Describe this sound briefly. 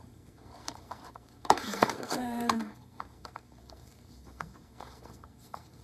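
Soft rustles and light taps of plastic catheter tubing, drainage bag and kit wrapping being handled.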